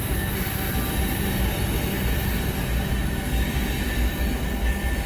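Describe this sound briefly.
Loaded coal train rolling past: a steady rumble from the cars and wheels.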